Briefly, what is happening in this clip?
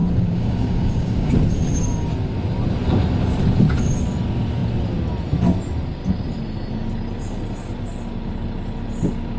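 Inside a Mercedes-Benz Citaro C2 K city bus on the move: its OM936 inline-six diesel and ZF automatic gearbox running under a steady drone, with small rattles and clicks from the cabin.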